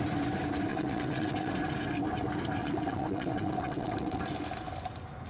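Boiling water pouring in a steady stream from a stainless steel kettle into a crock pot through the gap under its glass lid, easing off about four and a half seconds in.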